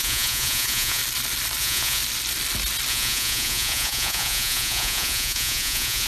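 Ground beef, sliced red onion and sweet pepper sizzling steadily in hot olive oil in a stainless-steel skillet, with a single short knock near the end.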